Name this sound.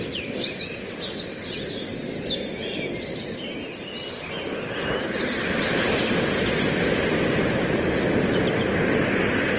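wind and sea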